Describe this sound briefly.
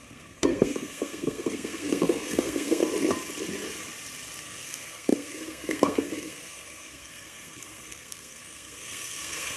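Onion-and-tomato masala frying in an aluminium pot, stirred in bursts with a ladle.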